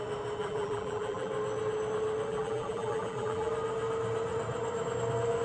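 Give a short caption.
Loksound 5 sound decoder playing a WDG4 diesel locomotive's engine sound through the HO-scale model's small speaker, rising steadily in pitch and getting louder as the throttle is opened.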